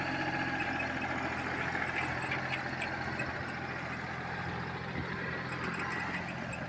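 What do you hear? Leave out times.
A Farmtrac compact 4x4 tractor engine runs steadily under load, driving a Maschio rotavator (rotary tiller) through the soil. The sound starts abruptly.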